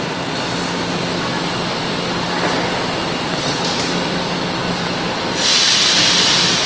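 São Paulo Metro train standing at the platform with its doors closed, its equipment humming steadily. About five and a half seconds in comes a loud burst of hissing air lasting roughly a second and a half.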